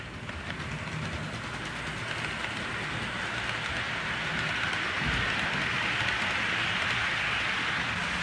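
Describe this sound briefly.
Hornby OO-gauge LB&SCR Terrier model locomotive running on the track, pulling a train of freight cars: a steady rolling hiss and rattle of wheels and motor.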